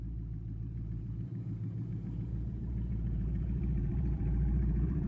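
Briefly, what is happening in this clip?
Exhaust of a Dodge Charger Scat Pack's 392 Hemi V8, running loud and deep through 5-inch tips with the mid-muffler and resonators deleted.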